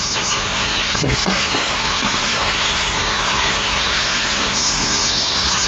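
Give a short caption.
Steady hiss of background noise.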